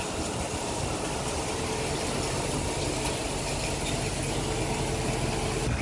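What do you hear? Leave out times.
Sesame threshing harvester running steadily, with engine and threshing machinery noise.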